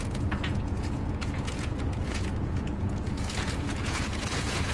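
Paper shopping bag crinkling and rustling as it is handled close up, in dense crackles that get louder and thicker in the last second and a half.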